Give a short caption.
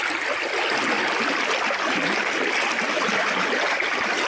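Shallow woodland stream rushing: a steady flow of water.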